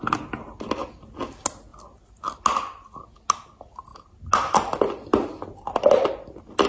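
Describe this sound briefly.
A block of chalk being bitten and chewed with a crisp crunch.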